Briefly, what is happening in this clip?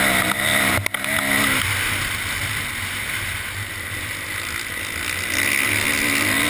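Motocross bike engine heard from on board, revving up and falling back again and again as the rider accelerates and shifts.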